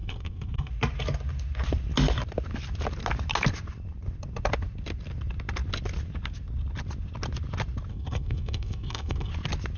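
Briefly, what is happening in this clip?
Plastic vellum dividers and envelopes rustling and crinkling as they are handled and fitted onto the metal rings of a six-ring A6 binder. Many light clicks run throughout.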